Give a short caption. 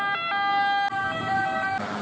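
Quickly cut montage of emergency-vehicle sounds.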